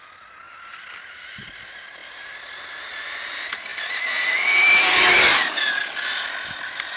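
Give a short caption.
Thunder Tiger RC buggy's motor with a high-pitched whine, building and rising in pitch as it approaches.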